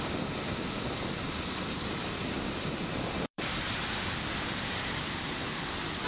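Steady wind rushing over the microphone, mixed with traffic and tyre noise from riding along a wet road. The sound cuts out for an instant a little past halfway.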